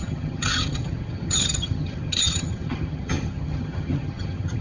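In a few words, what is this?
ratchet wrench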